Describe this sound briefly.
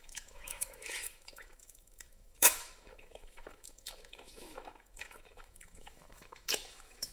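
Close-miked eating of noodles: wet chewing and lip smacking with many small clicks.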